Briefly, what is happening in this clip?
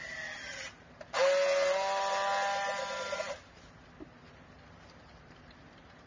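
Handheld electric strapping tool working on the yellow plastic strap around a compressed clothes bale.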